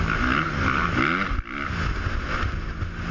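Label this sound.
dirt bike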